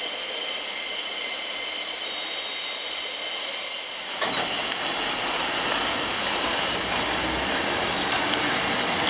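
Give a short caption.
An ÖBB Desiro diesel railcar pulling away.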